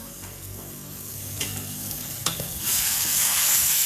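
A metal ladle stirs browned garlic into hot broth in a wok, with a couple of clicks from the ladle on the wok. From about two and a half seconds in, a loud sizzling hiss rises from the wok.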